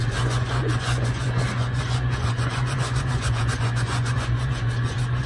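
Wet magic eraser (melamine foam) scrubbing back and forth over a sneaker's sole, a quick, steady run of rubbing strokes.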